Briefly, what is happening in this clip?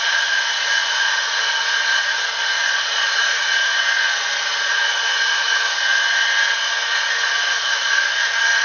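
Oil friction test rig running under a 1 kg load: a steel test sample pressed against a motor-driven spinning shaft, lubricated with the test oil, gives a loud, steady, high-pitched metal-on-metal screech over a low electric motor hum.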